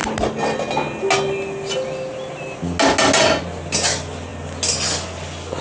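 Metal clinks of a steel plate lid on a kadai, each light tap leaving a short ring, then a louder clatter of a spatula against the pan a little past the middle.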